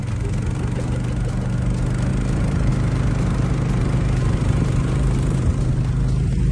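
Small boat engine running steadily at an even speed, a constant low-pitched drone.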